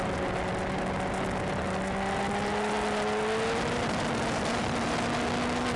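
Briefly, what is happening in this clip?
Yamaha sport motorcycle's engine at track speed, heard from an onboard camera with wind rush.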